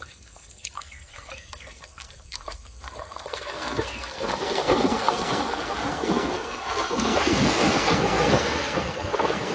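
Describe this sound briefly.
Splashing of a person wading fast through shallow, muddy pond water.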